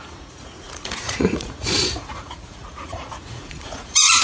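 A dog nosing into an Easter basket: faint sniffing and rustling, then a short, loud, hissy noise about four seconds in.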